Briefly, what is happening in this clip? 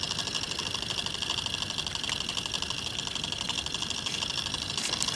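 Simple DC motor's copper wire coil spinning on its wire supports over a permanent magnet, giving a faint, fast, even rattling buzz.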